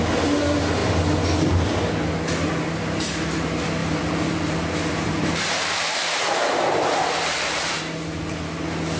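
A vertical gas-and-charcoal pig-roasting oven on a test run makes a steady mechanical hum under a rushing noise. About six seconds in, the low hum drops away for a couple of seconds while the rushing grows louder, then the hum comes back.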